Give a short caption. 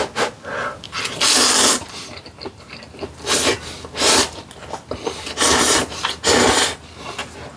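A man slurping and eating hot ramen noodles.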